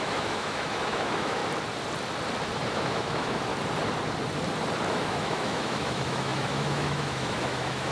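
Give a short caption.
Steady, loud noise of a storm: wind, rain and rough surf breaking on the shore.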